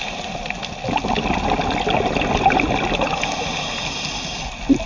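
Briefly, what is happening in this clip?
Scuba diver breathing through a regulator underwater.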